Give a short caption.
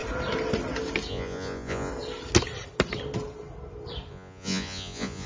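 Handling noise as a car speaker and its cardboard box are turned over: scattered light taps and rustles with a few sharp clicks.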